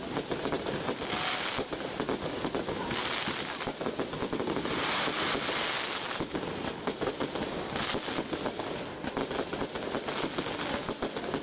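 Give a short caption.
Aerial fireworks going off in a rapid, unbroken barrage of bangs and crackling.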